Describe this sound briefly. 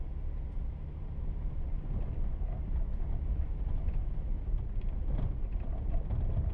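A 4x4's engine running at low speed under a heavy low rumble as it crawls over a rough dirt trail, with small knocks and rattles from the bumpy ground and wind buffeting the microphone.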